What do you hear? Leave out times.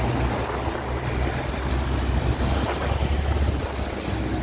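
Road traffic passing at a street junction, with wind buffeting a phone's microphone.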